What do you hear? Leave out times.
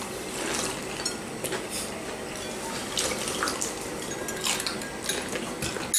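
Eating sounds at a dinner table: spoons clinking on soup bowls and plates, and soup being sipped.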